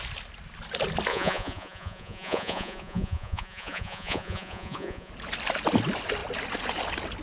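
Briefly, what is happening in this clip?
A hooked striped bass thrashing and splashing at the water's surface in repeated bursts.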